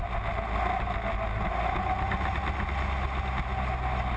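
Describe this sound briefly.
Mini-dwarf race car's engine running at low speed, heard from inside the cockpit.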